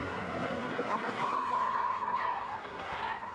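A car cornering hard through a tight tarmac hairpin, its tyres squealing for about two seconds under the engine's rising and falling note, then fading as it drives away.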